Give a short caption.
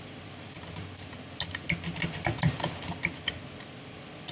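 Typing on a computer keyboard: faint, irregular runs of key clicks with short pauses.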